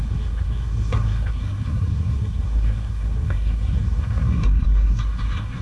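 Rally car engine idling with a steady low rumble, heard from inside the cabin. About three-quarters of the way through comes one sharp knock, followed by a few small clicks.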